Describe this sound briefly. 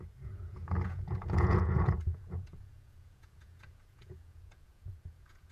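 Paintball marker firing in rapid bursts: about five short strings of quick shots, with scuffling and rustling between them.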